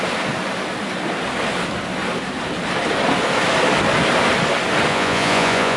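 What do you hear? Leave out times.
Open-ocean waves washing, with wind over them.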